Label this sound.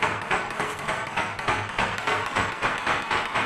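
hammer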